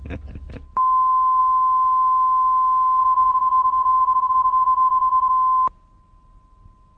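Broadcast videotape line-up tone: one steady, pure test tone that starts about a second in and cuts off suddenly about five seconds later. A few faint clicks come before it.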